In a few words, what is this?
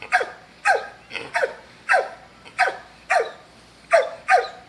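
dog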